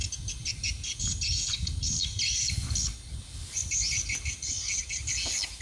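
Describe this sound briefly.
Small birds chirping in rapid, short notes, with a low rumble underneath.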